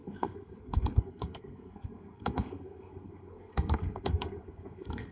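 Clicks of a computer mouse and keyboard in small clusters of two or three sharp clicks, about one cluster every second or so, over a faint steady hum.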